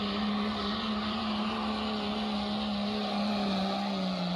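Second-generation Dodge Ram's Cummins diesel running flat out under heavy load as it pulls a weight sled, a loud, steady, held engine note that sags slightly about three and a half seconds in.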